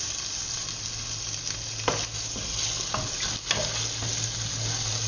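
Chopped onion and garlic sizzling in hot oil in a pan, where chicken was just browned. There are a few sharp clicks of a utensil or pieces against the pan, around two and three and a half seconds in, and a steady low hum under it.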